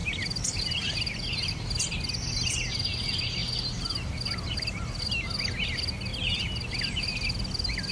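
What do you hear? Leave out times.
Crickets singing a steady, unbroken high trill, with many short bird chirps and twitters over it and a low steady background rumble.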